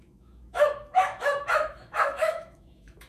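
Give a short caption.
Collie-type puppy barking.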